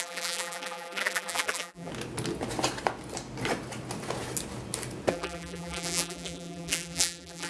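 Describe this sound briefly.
Cardboard shipping box being opened by hand: the flaps are pried and pulled open and white packing material is handled and pulled out, giving irregular crackling, scraping and clicking handling noises.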